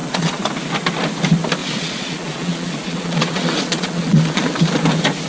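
Waterproof membrane sheet crackling faintly and irregularly as it is handled and pressed onto the foundation wall, with a soft knock about three and a half seconds in.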